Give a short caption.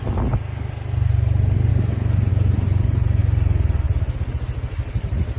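Small motorbike engine running at road speed with heavy wind noise on the microphone.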